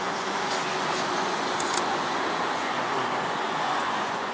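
Steady background noise of city traffic, an even hiss that does not change.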